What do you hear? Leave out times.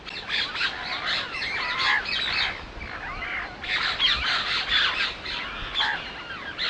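Birds chirping.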